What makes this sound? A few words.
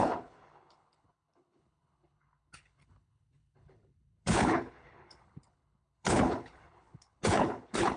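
pistol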